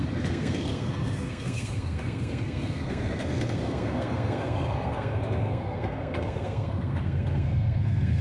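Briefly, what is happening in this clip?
Double-stack intermodal container train's well cars rolling past at close range: a steady low rumble with occasional clacks of wheels over the rail.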